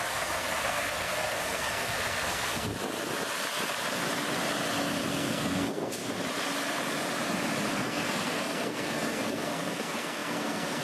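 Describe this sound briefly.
Steady hiss of water jetting from a water truck's rear spray heads, with the truck's engine and PTO water pump humming underneath.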